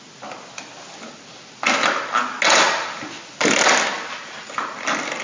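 A door spring being batted by an Airedale puppy, twanging and rattling: a few faint taps, then three loud twangs close together about one and a half to three and a half seconds in, each ringing out and dying away, and a softer one near the end.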